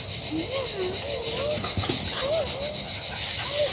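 Insects chirping steadily in a high, rapidly pulsing trill, with a few faint short whines gliding up and down beneath.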